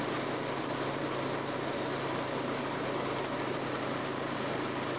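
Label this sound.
mower engine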